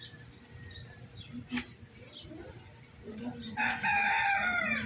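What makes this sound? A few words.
rooster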